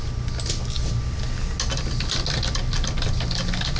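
Irregular light clicks and taps, bunching together from about two seconds in, over a steady low room hum.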